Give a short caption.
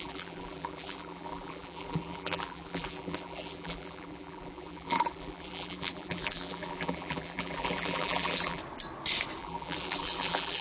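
Singer 99K hand-crank sewing machine being worked by hand: scattered sharp clicks and knocks from its mechanism.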